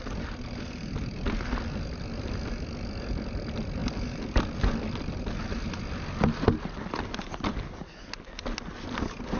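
Full-suspension 29er mountain bike riding over a dirt and rock singletrack: a steady rush of tyre and air noise, with many clicks and rattles and a few harder knocks as it rolls over bumps.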